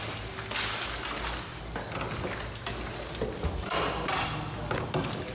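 Footsteps on a hard floor as a stairwell door is pushed open and walked through, with a sharp latch click about three and a half seconds in, the loudest sound, over a steady low hum.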